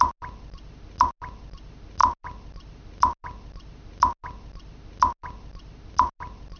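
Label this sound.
water drop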